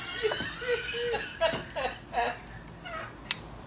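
High-pitched giggling and short voiced squeals from a person, with a single sharp click about three and a half seconds in.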